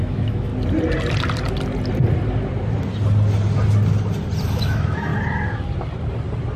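Chickens clucking faintly in short calls against a steady low background rumble, with a single sharp knock about one and a half seconds in.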